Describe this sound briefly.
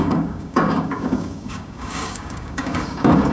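Channel-lock pliers clicking and knocking against a metal fitting on a swamp cooler as it is worked loose: a few sharp, irregular clicks.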